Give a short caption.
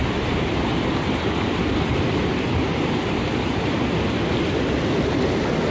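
Whitewater river rapids rushing over and around boulders, a steady unbroken sound of churning water.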